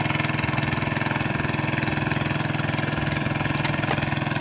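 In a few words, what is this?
engine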